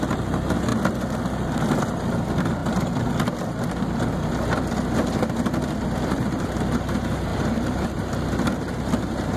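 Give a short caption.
Golf cart running steadily as it drives over a rough grass track, with occasional knocks and jolts from the bumps.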